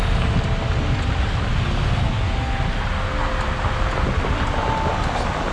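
Steady low rumble of a car driving slowly over a brick-paved street: tyre and road noise with the engine underneath.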